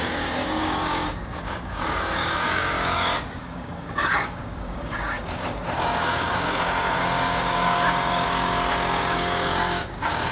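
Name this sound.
concrete block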